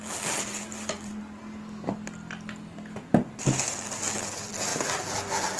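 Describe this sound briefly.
Plastic wrapping crinkling and rustling as it is handled and pulled off a new air rifle, with several sharp knocks from the rifle and cardboard box.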